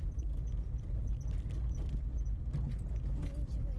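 A car driving down an unpaved dirt road, heard from inside the cabin: a steady low rumble of engine and tyres on the dirt, with scattered small rattles and knocks from the bumpy surface.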